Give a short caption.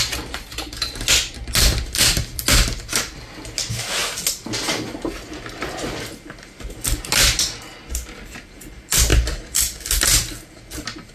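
Irregular clicks, taps and knocks of a Dell Latitude 3500 laptop being taken apart by hand: plastic casing and small parts clicking and knocking against each other and the work surface.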